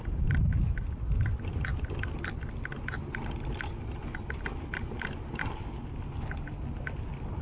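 Giant Trance X 29 mountain bike rolling along a dirt singletrack: a stream of light, irregular clicks and rattles from the bike, several a second, with low rumbling from the tyres and wind in the first second or so.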